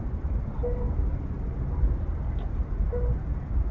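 Low, steady rumble of a diesel locomotive idling at a station, with a short beep repeating about every two seconds.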